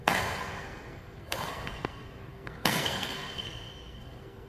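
Badminton rackets striking a shuttlecock three times, a bit over a second apart, in a rally. Each hit is a sharp crack that echoes around a gymnasium, with a faint ring after it.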